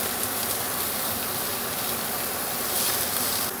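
Oxtail pieces searing in a very hot, smoking frying pan: a steady sizzle that holds even until it dips just before the end.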